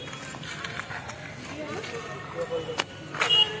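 Indistinct voices of people talking over a steady outdoor background hum, growing louder near the end, with a sharp click about three seconds in.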